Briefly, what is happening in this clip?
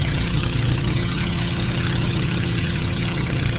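Engine of a motorized outrigger boat running under way over the rush of wind and wake.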